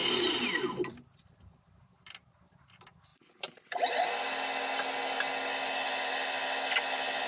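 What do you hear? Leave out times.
A metal lathe is turning a metal workpiece between the chuck and a live centre, with a carbide insert tool taking a cut: a steady machine hum with a whine of several held tones.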